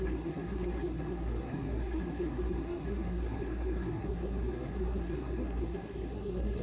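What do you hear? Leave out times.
Cabin noise of a Boeing 757-200 in flight: a steady rumble and hum from its Rolls-Royce RB211 engines and the airflow.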